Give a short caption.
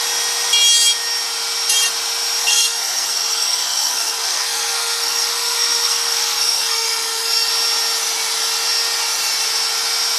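A small electric power tool runs at a steady pitch while sanding the wood of a chainsaw-carved log.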